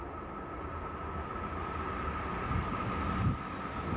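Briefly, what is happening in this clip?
Sr2 electric locomotive and InterCity passenger coaches approaching and passing at speed. A steady high rail tone grows as it nears.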